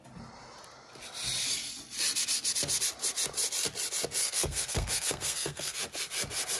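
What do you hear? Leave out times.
Hand sanding of dried drywall joint compound on a textured ceiling.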